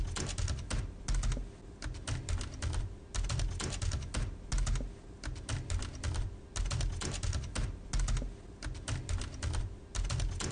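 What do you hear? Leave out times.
Computer keyboard typing.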